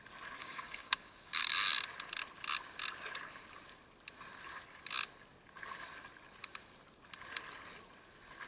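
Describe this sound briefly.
A fishing reel working in short bursts, its gears and drag whirring and clicking under the load of a big fish on the line.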